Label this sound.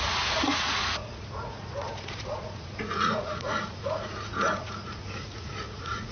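griddle cooking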